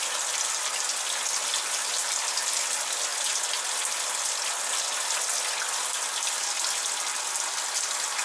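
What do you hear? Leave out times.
Shower running.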